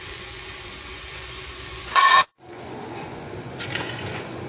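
A short, loud clatter of dishes about two seconds in, cut off abruptly by a moment of silence, then faint kitchen background with a light clink.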